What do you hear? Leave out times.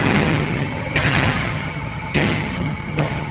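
Volleyballs struck and dug in a gymnasium drill: a string of about seven sharp smacks and bounces on the hardwood floor, echoing in the hall.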